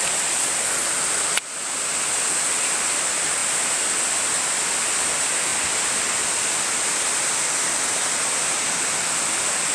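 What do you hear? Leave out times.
A small waterfall and a stream inflow pouring into a pool: a steady rush of falling water, its level and tone changing abruptly several times.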